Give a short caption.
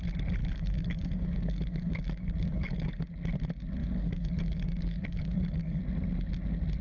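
Steady wind rumble on a mountain biker's action-camera microphone, with the rattle and crunch of the bike's tyres over a rough dirt track and scattered short clicks from the bumps.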